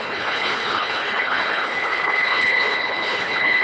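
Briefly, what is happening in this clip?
Double-stack intermodal freight cars rolling past on a curve, with steady high-pitched wheel squeal over the rolling noise.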